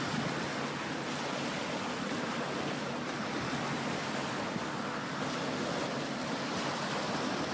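Small waves breaking and washing over a shingle beach: a steady rush of surf.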